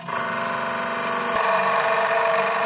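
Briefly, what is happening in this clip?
Wood lathe spinning while a parting tool cuts into the wood at the goblet's foot, a rough scraping broken by several short pauses.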